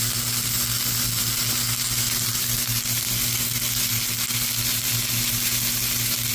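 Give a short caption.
Mixed vegetables sizzling in a stainless steel frying pan, with a slotted spatula stirring them and clicking and scraping against the pan.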